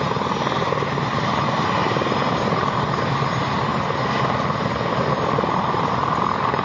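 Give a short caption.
Helicopter rotor and turbine noise throughout. First comes a Bell 214B turning its rotor on the ground.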